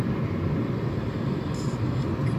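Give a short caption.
Steady low road noise inside a moving car's cabin at expressway speed: tyres and engine heard through the closed windows, with no break or change.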